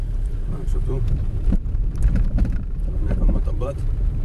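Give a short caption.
Road rumble inside a car's cabin as it drives slowly over an uneven street, with a few dull knocks from the rear: a knock the mechanic judges to be rubber hitting rubber, not metal.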